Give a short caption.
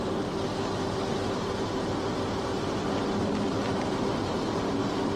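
Steady roadside hiss and hum on a police dash-camera recording, with one steady low tone.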